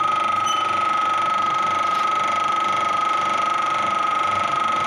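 Hydraulic pump of a DHR 2000 concrete compression testing machine running with a steady whine as it loads a concrete test cube.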